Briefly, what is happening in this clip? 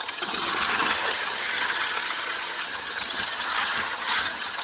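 Water gushing steadily from a pump-fed pipe onto gravel in a homemade five-gallon-bucket highbanker.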